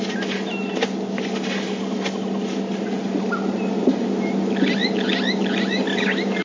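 A steady low hum runs under the faint snaps and rustles of an elephant feeding close by. A rapid run of high chirps comes in about four and a half seconds in, and all sound cuts off abruptly just before the end.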